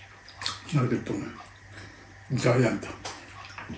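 Two loud slurps of sour pork-rib soup (sinigang) from a spoon, about a second and a half apart, each with a voiced sound in it.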